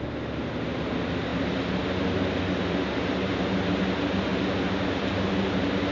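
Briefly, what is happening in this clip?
A ring of about twelve electric box fans switched on together around a kerosene fire.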